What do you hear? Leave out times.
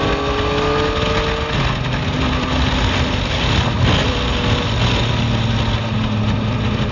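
Yamaha MT-09's inline-three engine running as the bike is ridden.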